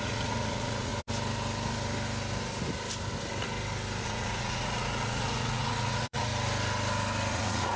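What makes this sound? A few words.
engine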